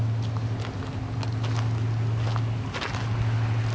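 Irregular footsteps on a gravel path, a scattering of soft crunches and scuffs, over a steady low hum.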